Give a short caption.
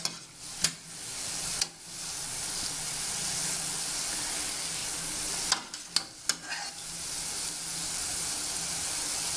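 Bolinhos de chuva dough balls deep-frying in oil over medium heat in an aluminium pan: a steady sizzle that dips briefly several times. Short clicks and scrapes of a metal spoon against the pan come through the sizzle.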